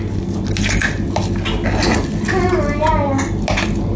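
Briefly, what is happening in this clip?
Kitchen handling sounds.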